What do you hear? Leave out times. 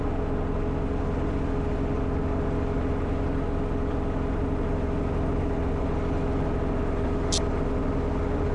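Training helicopter's engine and rotor running steadily in a low hover, heard from inside the cabin: a constant drone with a steady whine.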